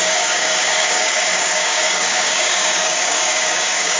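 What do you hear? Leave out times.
Water rushing steadily from a water crane's hose into a steam locomotive's tender tank while it takes on water.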